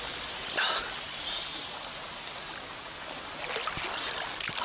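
Water splashing as a man scoops it up in his cupped hands and dashes it onto his face, in a few short splashes: one about half a second in and a cluster near the end, over a faint steady background hush.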